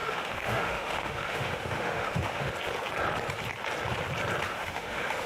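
Tyres of a recumbent bike rolling over a loose gravel road, a steady crunching crackle full of small clicks.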